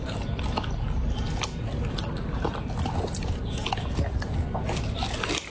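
A chocolate Labrador licking and chewing raw food: wet smacking and lapping with many sharp clicks, as it mouths a raw duck head.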